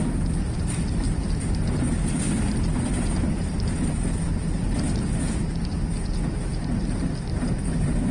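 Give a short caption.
Steady low rumble of a car driving, heard from inside the cabin, with a few faint ticks scattered through it.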